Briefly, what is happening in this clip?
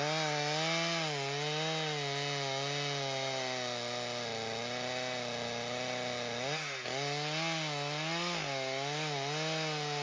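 Large professional two-stroke chainsaw cutting trembesi wood, its engine pitch sagging and recovering as the chain bites.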